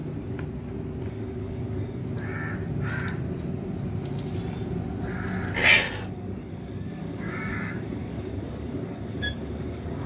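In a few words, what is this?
parakeet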